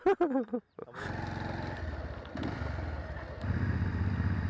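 Motorcycle engine running steadily on the move, starting about a second in and getting louder about three and a half seconds in.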